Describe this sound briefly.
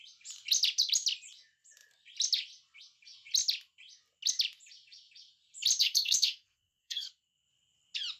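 Bar-winged prinia (ciblek) singing.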